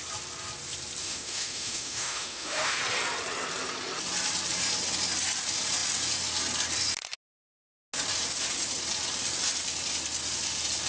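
Pressure washer spraying a steady jet of water against a J24 sailboat's epoxy-painted hull bottom, rinsing off the oxalic-acid cleaner: a loud continuous hiss with a faint low hum beneath it. The sound cuts out completely for about a second just after the middle.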